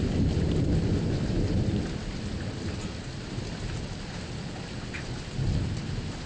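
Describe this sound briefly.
A long roll of thunder over steady rain.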